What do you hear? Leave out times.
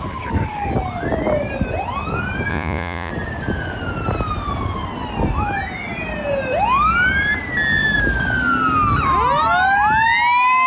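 Fire engine and ladder truck responding with several sirens wailing at once, their rising and falling sweeps overlapping over a low engine rumble.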